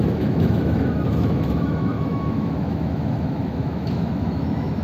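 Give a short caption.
Inside a moving city bus: a steady low rumble of engine and road.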